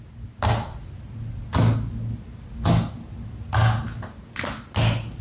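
Fingertips pressing into a thick, clicky slime made with American milk glue, each poke giving a sharp wet click. Seven clicks, about one a second, coming faster near the end.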